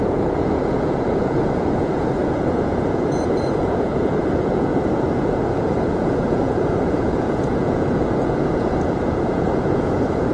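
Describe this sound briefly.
Steady, even rushing noise of moving water, with no swells or breaks.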